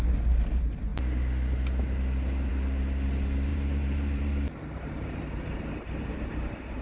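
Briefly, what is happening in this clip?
Low, steady rumble of a car being driven, heard from inside the cabin. It is cut into several short clips that change suddenly, and voices talk over it in places.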